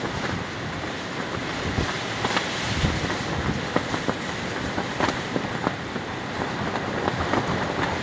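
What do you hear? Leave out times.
Strong wind buffeting the microphone, with a large fabric sheet flapping and snapping in the gusts.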